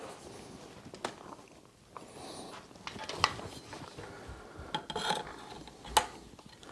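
A scoped rifle being handled and set onto a tripod mount: a scatter of sharp clicks and knocks, about five, with rubbing and rustling between them.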